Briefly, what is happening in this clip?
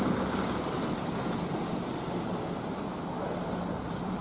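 Diesel bus engines running with a steady low hum, over road traffic noise.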